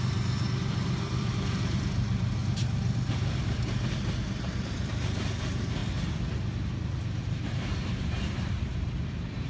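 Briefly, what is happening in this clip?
Union Pacific diesel-electric freight locomotives passing close by, their engines running with a steady low drone that swells as they go by, and a high whine falling in pitch as they pass.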